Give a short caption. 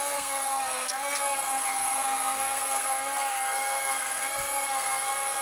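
Flexible-shaft rotary tool running with a steady whine as its bit shapes a wooden knife handle, the pitch dipping slightly now and then as the bit bears into the wood.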